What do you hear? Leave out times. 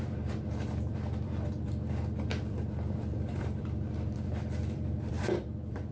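Cardboard parcel and its packaging being handled and opened: scattered light clicks, taps and rustles over a steady low hum.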